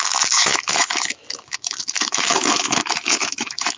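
Foil wrapper of a baseball card pack being torn open and crinkled by hand: a dense run of crackles with a short lull about one and a half seconds in.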